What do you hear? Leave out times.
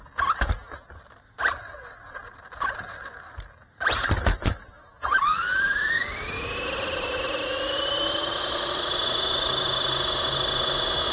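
RC car's electric motor whining, its pitch rising and falling with the throttle as the car speeds up and slows.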